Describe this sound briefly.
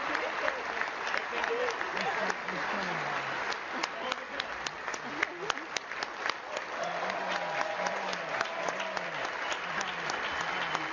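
A large standing audience applauding steadily, with voices calling out here and there.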